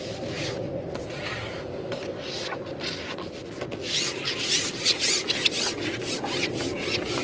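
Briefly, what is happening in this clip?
Carbon fishing pole being shipped back out.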